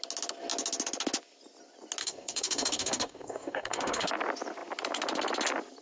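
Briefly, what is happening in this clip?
Chickens clucking and a rooster crowing, in a long string of short calls with brief pauses.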